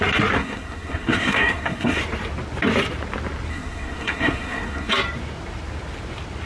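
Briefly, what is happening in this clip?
Handling noises of a heavy log being tipped and settled onto a metal log stand: scattered sharp knocks and clicks.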